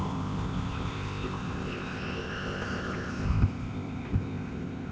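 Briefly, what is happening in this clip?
Paramotor engines and propellers droning overhead in a steady hum, with an even low pulsing.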